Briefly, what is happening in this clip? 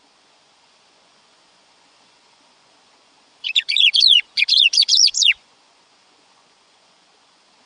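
Black-throated saltator (bico-de-pimenta) singing.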